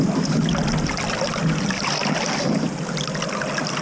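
Small waves lapping against a boat's hull, with wind on the microphone and a few light knocks scattered through.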